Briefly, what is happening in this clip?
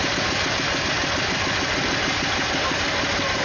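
Sawmill engine running steadily at an even speed with a rapid low throb.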